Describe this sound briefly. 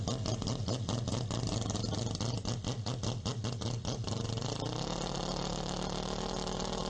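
Mazda 787B's four-rotor rotary racing engine idling.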